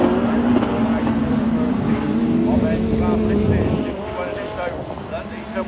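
Engines of several autograss racing cars running hard around a dirt oval, a steady drone that fades about three and a half seconds in as the cars move away.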